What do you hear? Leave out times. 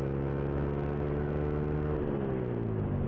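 Motorcycle engine running at a steady speed.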